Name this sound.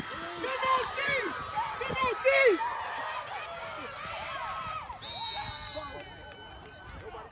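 crowd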